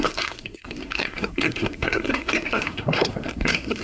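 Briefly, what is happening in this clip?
Close-miked biting and chewing of a sauce-glazed grilled chicken drumstick, with dense crackling chews.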